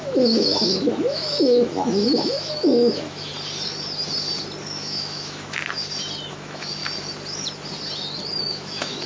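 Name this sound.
pigeon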